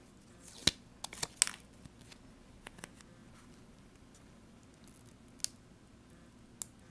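A few sharp clicks and taps from handling a metal bottle cap while an adhesive magnet disc is pressed onto its back. A cluster of clicks comes about half a second in, then two single clicks later.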